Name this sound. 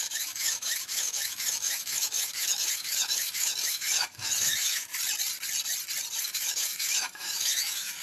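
whetstone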